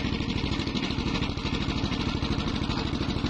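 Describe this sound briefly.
Small engine running steadily at constant speed, driving a homemade circular-saw rig.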